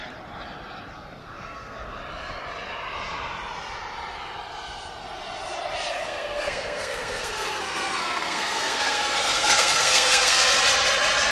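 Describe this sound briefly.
JetCat P200 model jet turbine in flight.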